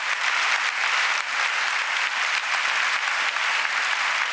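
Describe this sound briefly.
Audience applauding.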